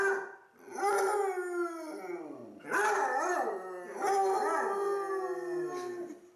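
Two basset hounds howling at each other: a short yelp, then long howls that slide down in pitch, with the two voices overlapping and wavering in the second half before stopping near the end.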